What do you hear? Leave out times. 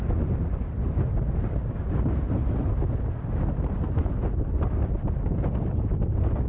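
Strong wind buffeting the microphone: a loud, continuous low rumble that flutters without letting up.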